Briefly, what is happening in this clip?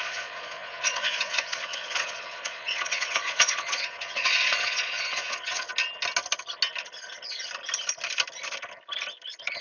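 Irregular run of small hard clicks, clinks and scraping, like hard objects being handled and knocked together, with no pauses long enough to be quiet.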